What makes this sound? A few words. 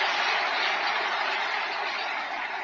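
applause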